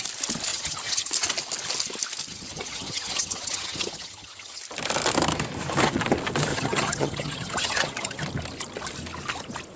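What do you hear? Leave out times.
Sea water sloshing and splashing against a sit-on-top sailing kayak's hull, with irregular sharp splashes from a hooked fish thrashing at the surface alongside.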